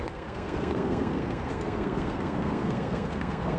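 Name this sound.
rain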